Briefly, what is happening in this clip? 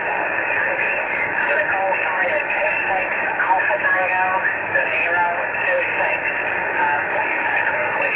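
A man's voice from a distant 11-metre CB station in England, received by long-distance skip and heard through the receiver's speaker: thin and tinny, carried over a steady bed of static and hiss. The receiving operator calls the signal really good and copies all of it.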